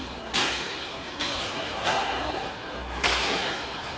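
Sharp cracks of hockey sticks and puck during ice hockey play, about five hits roughly a second apart, each echoing around the rink.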